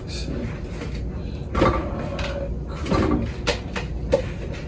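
Apple pieces being dropped and pushed into the plastic feed hopper of a Nama slow juicer, with a few short knocks and clatters of fruit against plastic.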